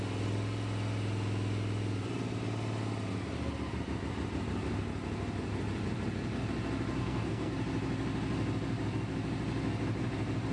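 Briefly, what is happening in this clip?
A 2012 Hyosung GT650R's 650cc V-twin engine, breathing through a custom exhaust, starts right away and settles into a steady idle.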